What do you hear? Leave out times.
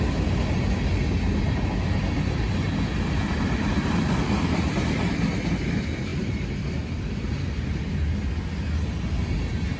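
Freight cars of a mixed freight train (covered hoppers and tank cars) rolling past close by: a loud, steady rumble of steel wheels on the rails.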